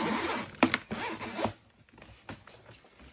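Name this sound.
zipper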